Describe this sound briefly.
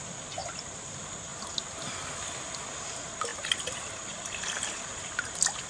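Thin trickle and dribble of water as creek water is run through a HydraPak filter into a bottle.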